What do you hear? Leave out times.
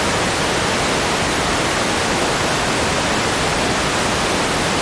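Loud, steady static hiss from an analog FPV video receiver that has lost the aircraft's signal, the audio side of the snow on screen.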